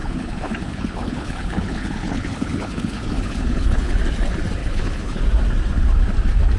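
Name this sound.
wind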